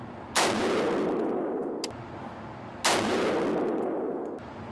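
Two shots from a BCA BC-15 AR-15 rifle in 5.56, about two and a half seconds apart. Each is a sharp crack with a long echoing tail in an indoor shooting range.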